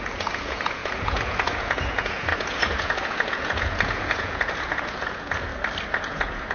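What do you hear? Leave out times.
Table tennis rally.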